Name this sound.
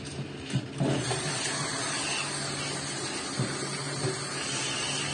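dishes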